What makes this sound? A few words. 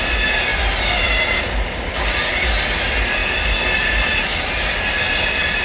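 electric winch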